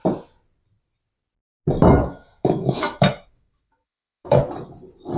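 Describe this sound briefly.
Steel frame tubes of an elevated cot-style dog bed clinking and knocking together as they are fitted into the frame by hand, in a series of irregular short clatters.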